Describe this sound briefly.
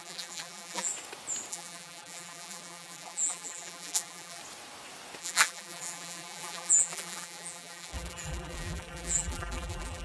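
A blue jay pecking at seed and peanuts on a stone wall.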